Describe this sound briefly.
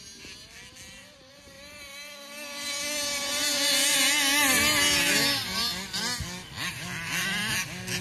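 Small gas two-stroke engine of a large-scale RC car revving up and down in quick throttle bursts.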